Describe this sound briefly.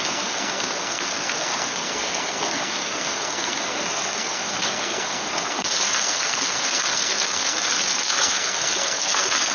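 Water gushing steadily from an open bamboo pipe and splashing onto the rocks of a small stream, over the rush of the stream itself.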